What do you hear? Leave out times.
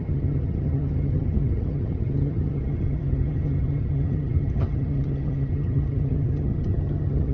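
Steady cabin noise of an Airbus A319 airliner in flight, heard from a window seat: the engines and the airflow make a loud, even low rumble, with a thin steady high whine over it.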